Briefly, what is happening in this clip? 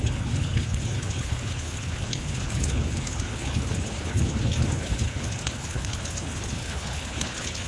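Steady rain falling.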